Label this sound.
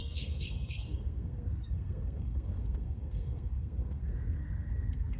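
bird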